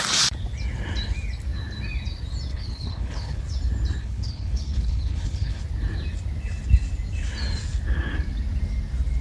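Songbirds chirping and singing in many short notes, some gliding up or down, over a low steady rumble. A rustling noise cuts off about half a second in, and a single thump comes about seven seconds in.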